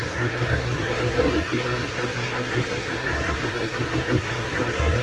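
Steady low mechanical hum with a hiss and a faint constant tone, running on without a break.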